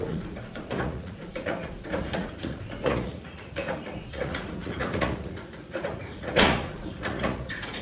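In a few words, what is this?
car parts handling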